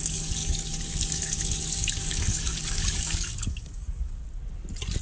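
Cold water tap running into a stainless steel sink, with the steady hum of the submersible fresh-water pump under it. Both stop together about three seconds in, and a few light knocks follow near the end.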